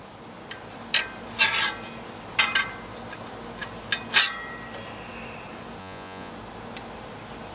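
Several sharp metallic clinks and taps, each with a short ringing tail, bunched between about one and four and a half seconds in, as metal tools and engine parts knock together while a serpentine belt is worked onto the pulleys. After that only a steady low background hum is left.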